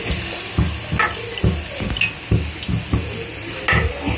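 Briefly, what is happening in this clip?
Potato chops frying in hot oil in a kadai: a steady sizzle.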